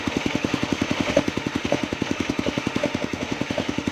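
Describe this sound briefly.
Engine-driven circular sawmill running steadily with a fast, even engine pulse, as coconut-trunk wood is fed through the blade; a few brief louder knocks come at irregular moments.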